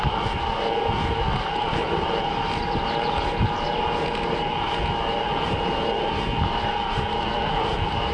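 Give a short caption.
Mountain bike rolling on a paved lane, heard through an action camera's microphone: uneven wind and tyre rumble, with a steady high whine on top.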